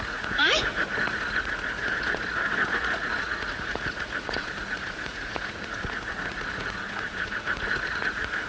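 Steady night-time chorus of frogs, a continuous high trilling drone. About half a second in, a short voice call rises and falls in pitch.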